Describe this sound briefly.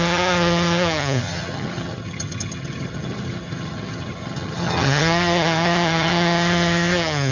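Small 25cc two-stroke weed-eater engine in an RC boat, run with the propeller out of the water during carburetor tuning.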